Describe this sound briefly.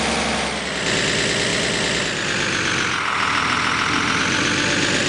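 A radio-controlled scale Liebherr 636 crawler loader running as it works. It makes a steady, engine-like drone with many overtones that dips in pitch and comes back up several times, as its drive and hydraulics take up load.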